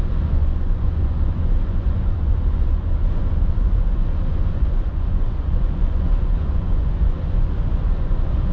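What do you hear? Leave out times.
Steady in-cabin drone of a BMW 330xd's 3.0-litre six-cylinder turbodiesel cruising, mixed with tyre and road noise. The low rumble holds an even level.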